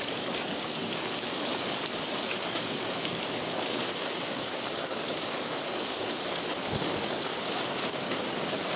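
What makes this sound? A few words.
rain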